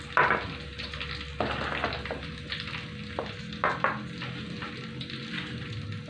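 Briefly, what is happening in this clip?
A few sharp clicks and knocks of a spoon and stone pestle against a stone mortar (cobek) as salt is added to fried chillies for sambal belacan.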